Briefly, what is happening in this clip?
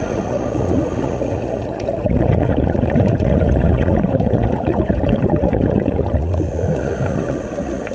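Muffled underwater sound through a sealed camera housing: scuba regulator breathing.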